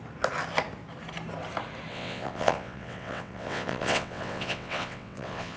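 Cardboard box being opened by hand: a faint rustle and scrape with a few short clicks and taps as the box slides out of its sleeve and the lid is lifted.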